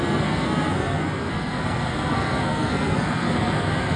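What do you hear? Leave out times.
Fire apparatus diesel engines idling steadily, a continuous low rumble, as the rigs are run up for their morning check. Two faint clicks come late on.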